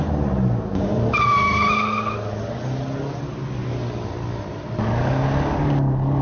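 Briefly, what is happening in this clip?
Toyota Hiace Grandia van's turbocharged engine revved again and again through an aftermarket turboback exhaust.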